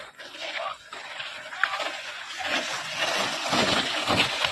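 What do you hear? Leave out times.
Mountain-bike tyres crunching and sliding over loose volcanic sand and gravel, growing louder as the rider comes down the slope and pulls up close.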